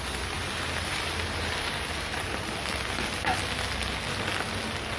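Mussels and pasta sizzling in hot oil on a cast-iron saj pan, a steady frying hiss. A few sharp clicks cut through it, the loudest about three and a half seconds in.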